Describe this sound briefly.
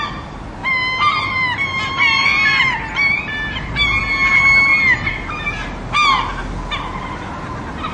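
A flock of seagulls calling over one another.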